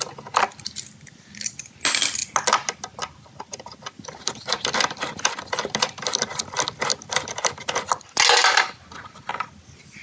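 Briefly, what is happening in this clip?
Socket ratchet with an extension clicking in repeated bursts of strokes as a 10 mm bolt is unscrewed from under a lawn mower deck.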